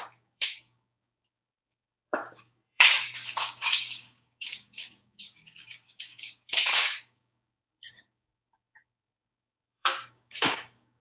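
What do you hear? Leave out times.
Sharp knocks, taps and clatter of kitchen containers being handled while flour and cornstarch are measured into a zip-top bag.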